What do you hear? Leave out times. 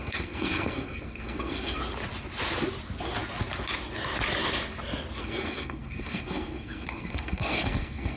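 A dog mouthing and tugging at a ring toy: sharp clicks and knocks of the toy.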